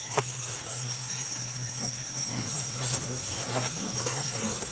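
Rainforest insect chorus: a steady high-pitched insect drone over a low steady buzz, with a few faint clicks or rustles.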